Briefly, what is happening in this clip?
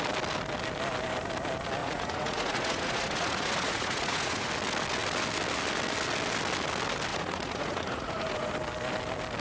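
Onboard sound of a TaG kart's 125cc two-stroke engine at racing speed, its pitch rising and falling as it accelerates and backs off through the corners, over heavy wind noise on the microphone.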